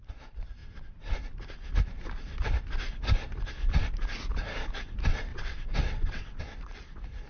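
A person panting, out of breath after running: a quick, uneven run of breaths in and out that fades near the end.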